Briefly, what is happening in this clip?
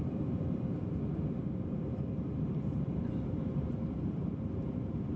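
Airbus A319-100 cabin noise during climb-out after takeoff: a steady, loud roar of the jet engines and rushing air heard from a rear window seat behind the wing, with a steady hum tone running through it.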